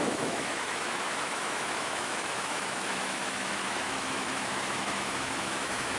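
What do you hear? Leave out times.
Heavy thunderstorm downpour: a dense, steady hiss of rain falling on roads and pavement.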